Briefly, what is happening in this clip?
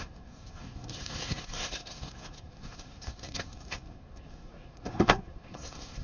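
Aluminium foil crinkling and rustling in irregular bursts as hands fold it back and peel it away from a baked chocolate sponge cake layer.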